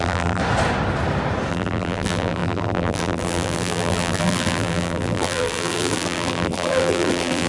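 ZB3250LY semi-automatic solder paste screen printer running its cycle after its button is pressed: steady mechanical whirring of its drive. In the second half it gets louder, with two whines that fall in pitch, each about a second long.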